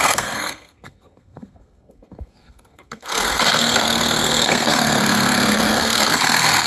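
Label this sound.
reciprocating saw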